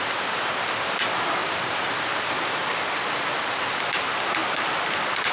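Sharp, separate clicks from an M4 front sight post being turned with a pointed tool while its detent is held down: one about a second in, then a quick cluster of several in the second half.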